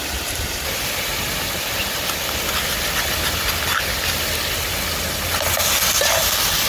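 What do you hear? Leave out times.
Gizzards frying in a metal wok, sizzling, while a wooden spatula stirs them.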